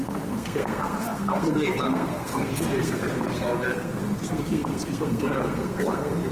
San Michele Church, Pavia, Italy - 02 - October, Sunday 8PM, dusk, 18C, small groups of people passing by
Same day as before, some hours later. Comfortable evening and nice climate to walk around. Few people passing by, some stopping and admiring the monument.
October 2012